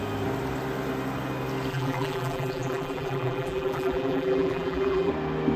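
Beef stock pouring from a measuring cup into a sauté pan of onions and red wine, the liquid splashing into the pan, over a steady hum. A small click comes near the end.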